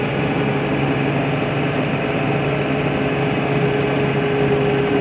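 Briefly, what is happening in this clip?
Tractor engine running steadily under load while pushing a front snow plow, heard from inside the cab.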